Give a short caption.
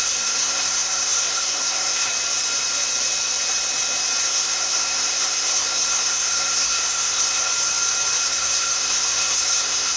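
KitchenAid stand mixer's motor and gearbox running steadily, turning the stainless steel pasta roller attachment as a sheet of pasta dough is fed through the rollers. The sound is a steady, even machine whine.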